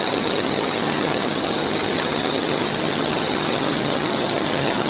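Steady late-summer chorus of singing insects, an unbroken high-pitched trilling at two constant pitches.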